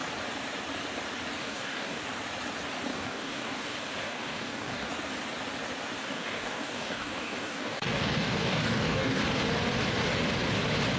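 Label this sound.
waterfall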